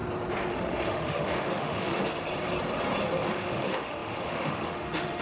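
Bolliger & Mabillard stand-up roller coaster train rolling out of the station onto the lift hill, with the steady rumble of wheels and lift running. Near the end comes a quick series of clacks as the train starts up the hill, typical of the anti-rollback.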